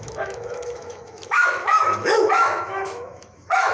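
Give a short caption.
Dogs barking in shelter kennels.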